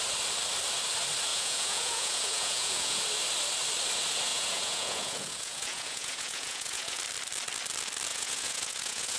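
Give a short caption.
Firework volcano (ground fountain) burning with a loud, steady hiss of spraying sparks.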